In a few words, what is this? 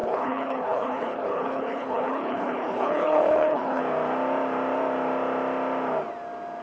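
truck engine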